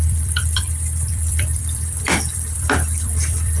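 A wooden spatula and a metal fork knock and scrape against a frying pan as chicken pieces are turned. Scattered light clicks, with two louder knocks a little past halfway, over a steady low hum.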